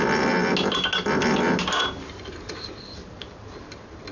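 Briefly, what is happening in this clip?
Keyless drill chuck being turned by hand to close its jaws on a drill bit: a click.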